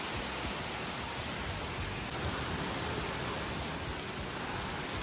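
Heavy rain pouring down on a paved street: a loud, steady downpour.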